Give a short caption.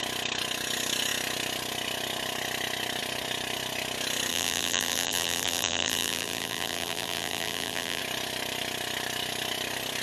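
Small engine of a motorized outrigger fishing boat (banca) running steadily under way, with water hissing and splashing along the hull and outrigger floats.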